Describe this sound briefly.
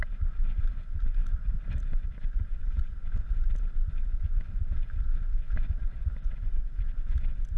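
Mountain bike riding over bumpy bare rock, heard from a camera on the rider: heavy wind rumble on the microphone with scattered knocks and rattles as the bike goes over bumps.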